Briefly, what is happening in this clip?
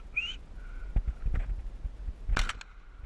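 Four short rising whistled calls in quick succession.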